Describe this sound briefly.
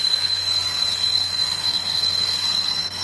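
Southern Pacific freight train's diesel locomotives rolling slowly past under a steady low engine drone.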